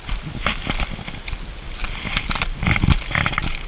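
Footsteps crunching through deep fresh snow, irregular crackling steps with a few duller thuds, the heaviest about three seconds in.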